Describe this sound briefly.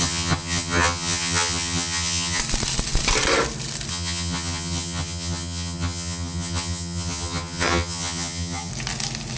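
Asparagus sizzling in oil in a non-stick frying pan, with metal tongs clicking and scraping against the pan as the spears are turned.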